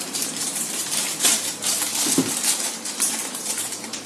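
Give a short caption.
Crinkling and rustling of a plastic anti-static bag as a motherboard is handled and unwrapped: a steady run of small dry crackles.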